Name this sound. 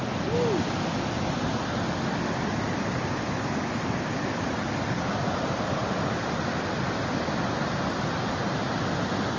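river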